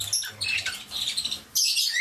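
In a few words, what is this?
parrots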